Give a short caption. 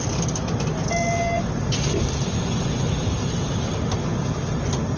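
Hanshin 9300 series electric train running along the line, a steady low rumble of wheels on rail.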